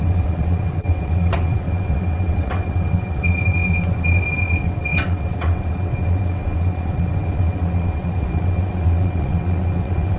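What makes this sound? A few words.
rework station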